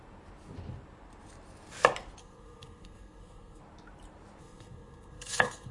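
Kitchen knife chopping a red onion on a wooden cutting board: two sharp chops about three and a half seconds apart, the blade striking the board.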